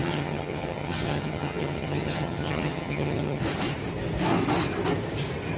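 Freight train's loaded flat wagons rolling past close by: a steady rumble of wheels on rail, with repeated clacks as the wheels cross the track.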